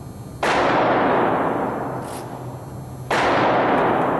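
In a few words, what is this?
gunshot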